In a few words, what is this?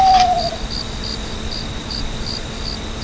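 cricket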